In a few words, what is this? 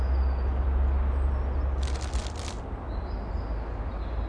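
wind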